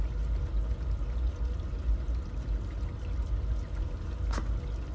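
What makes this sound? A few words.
ambience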